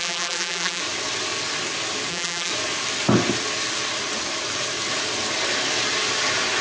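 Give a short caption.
Diced sweet potato steadily sizzling as it fries in a pan.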